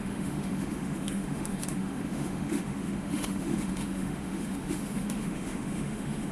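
Someone eating Nestlé Koko Krunch chocolate cereal in milk with a spoon: scattered small crunches and clicks from chewing and the spoon in the bowl, over a steady low hum.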